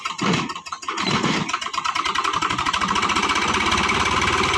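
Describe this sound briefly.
Swaraj 735 FE tractor's three-cylinder diesel engine running under load as the tractor pushes through dense bushes.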